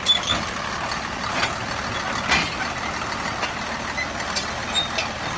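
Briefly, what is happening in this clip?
Cat D6B crawler dozer's diesel engine running steadily as the machine tracks down off a lowboy trailer.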